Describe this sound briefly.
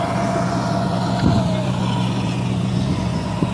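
Small ATV engine running at a steady, even speed.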